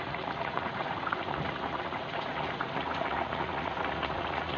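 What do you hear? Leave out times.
Spiced curry water with potatoes at a rolling boil in a kadai.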